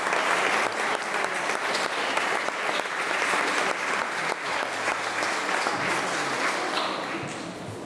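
Audience applauding, a dense patter of many hands clapping that fades away over the last two seconds or so.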